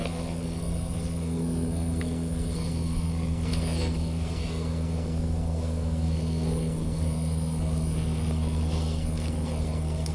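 A steady low mechanical hum, like an engine or machine running, with a faint high whine above it and a few soft handling noises.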